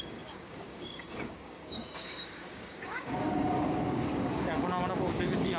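Electric multiple-unit suburban local train running, heard from inside the coach: a steady low rumble with a few faint, high squealing tones from the wheels. A little over three seconds in the sound turns suddenly louder and busier, with people's voices over it.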